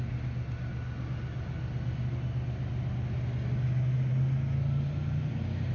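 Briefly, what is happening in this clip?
ZSSK diesel locomotive pulling away with a passenger train.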